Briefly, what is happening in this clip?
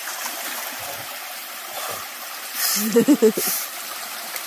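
Creek water trickling steadily into a rock pool.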